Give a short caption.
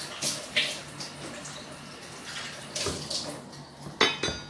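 Water running from a kitchen tap into a sink as a red bell pepper is rinsed under it, splashing irregularly as the hands move the pepper.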